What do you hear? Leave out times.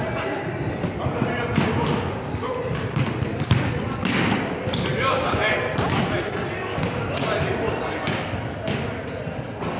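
Basketballs bouncing on a hardwood gym floor in a large hall, many short thuds throughout, with people talking in the background.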